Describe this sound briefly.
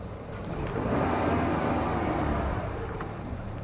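A motor vehicle passing.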